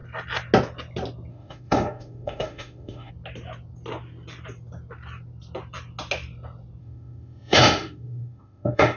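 Scattered knocks and clanks of a metal food mill being handled over a stainless pot, with one loud clank about seven and a half seconds in.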